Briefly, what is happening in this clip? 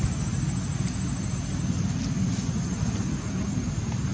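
Outdoor ambience: a steady low rumble with a continuous high, thin whine running over it, and a few faint clicks.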